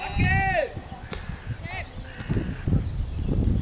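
A player's loud, drawn-out shout, then a single sharp pop as the pitch reaches the plate, followed by more calls and chatter from the youth baseball players.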